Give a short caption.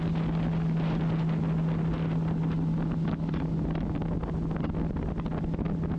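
Boat engine running steadily at cruising speed, a constant hum at one pitch, with wind buffeting the microphone and water rushing along the hull.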